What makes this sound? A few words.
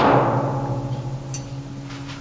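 pistol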